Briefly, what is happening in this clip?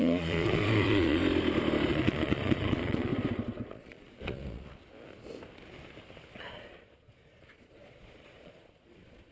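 Gas Gas enduro motorcycle engine revving hard under load on a steep climb, its pitch rising and falling.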